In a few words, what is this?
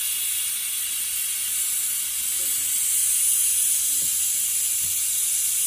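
hiss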